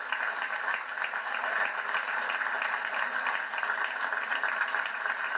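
An audience applauding steadily, a dense patter of many hands clapping, heard as played back through a computer's speakers.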